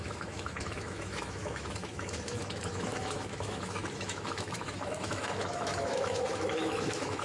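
Thick prawn masala gravy boiling hard in an aluminium pot, a steady bubbling with many small pops. Jumbo tiger prawns are being turned over in it with a wooden spoon.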